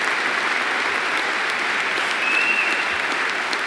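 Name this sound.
applause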